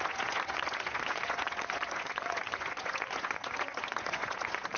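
Audience applauding: a dense, steady clatter of many hands clapping, with a few voices faintly under it.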